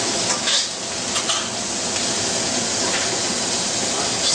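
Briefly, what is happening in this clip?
Steady rushing noise of a restaurant kitchen's ventilation.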